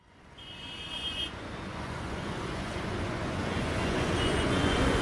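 Congested road traffic of motorcycles, cars and buses, a dense engine rumble fading up from silence and growing louder. A vehicle horn sounds for about a second near the start, and more horn tones come in near the end.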